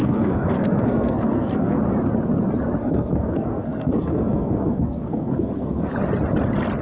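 Wind rumbling on the microphone and waves washing around a small outrigger boat on choppy open sea, with a few light knocks.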